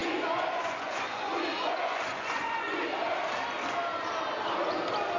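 Basketball game sounds in an arena: spectators chattering and calling out while a basketball bounces on the hardwood court, with several sharp bounces heard.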